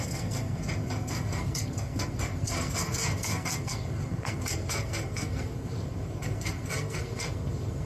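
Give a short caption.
Cat lapping milk from a stainless steel bowl: quick, wet, irregular clicks of the tongue in the milk.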